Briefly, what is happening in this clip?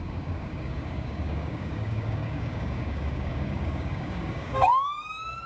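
A fire engine's engine running as it pulls out.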